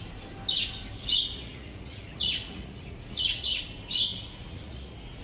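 Pet budgerigars in a wire cage chirping: about eight short, high chirps at an uneven pace, over a low steady background hum.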